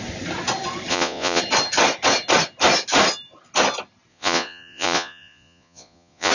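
Hot oil sizzling, then a quick run of sharp metallic clanks, about three a second, some leaving a ringing tone, as gathiya dough is pushed by hand through a perforated metal gathiya plate resting on the rim of a kadai of hot oil. The clanks stop about five and a half seconds in and come twice more near the end.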